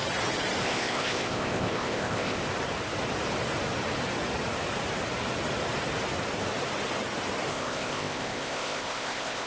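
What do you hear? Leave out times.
Waterfall pouring into a rocky pool: a steady rush of falling water.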